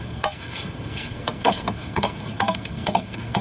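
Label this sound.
wood knocking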